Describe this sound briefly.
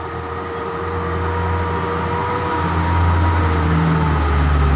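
Isuzu Elf light truck's diesel engine labouring up a steep climb, growing louder as it comes close.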